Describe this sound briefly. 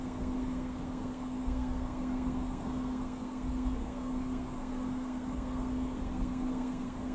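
Interior of a Siemens S200 light-rail car in motion: a steady hum over wheel-and-track rumble, with a few faint rising whines from its IGBT-VVVF traction drive.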